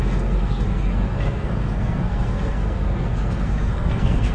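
Kia Bongo 3 truck on the move: steady engine and road noise with a low rumble.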